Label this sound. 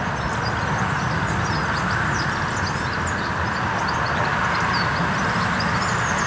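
birds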